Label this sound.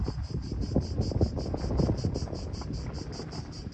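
insects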